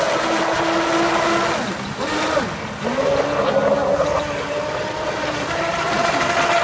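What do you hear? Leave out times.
Motor of a fast radio-controlled speedboat running at high revs with a steady whine. The pitch drops and climbs again several times as the throttle is eased and reopened through the turns.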